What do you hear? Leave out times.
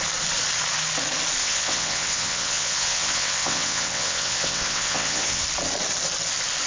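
Chopped okra sizzling as it fries in oil in a metal pot, stirred with a wooden spatula, with a few soft scrapes of the spatula against the pot.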